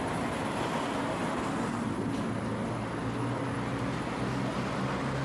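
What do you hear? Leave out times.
Škoda 15T ForCity low-floor tram running, with a steady rail-vehicle noise and a few sharp clicks.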